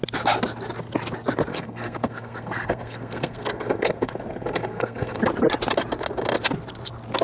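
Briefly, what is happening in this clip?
Irregular light metal clicks, taps and rattles with some rustling as the seatbelt's anchor rod is fitted back at the door sill of a 2001 VW Beetle.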